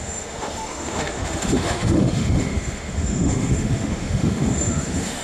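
John Deere 1910G forwarder's diesel engine running and its hydraulic crane working as the grapple lifts a bundle of logs and swings it toward the pile. The low rumble grows louder from about two seconds in, with a few short knocks early on.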